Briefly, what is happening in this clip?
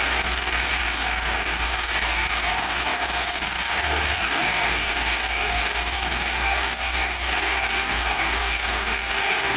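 Homemade tin-can Stirling engine running steadily at high speed, its flywheel and piston whirring with a slight vibration.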